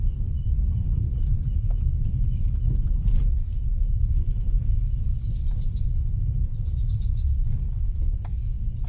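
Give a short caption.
Low, steady rumble of a car driving slowly over a rough, uneven dirt track, heard from inside the cabin, with a few sharp knocks as it jolts over bumps.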